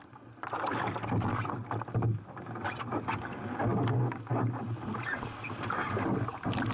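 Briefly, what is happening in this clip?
Sea water splashing and rushing around a kayak in breaking surf, with short irregular splashes throughout.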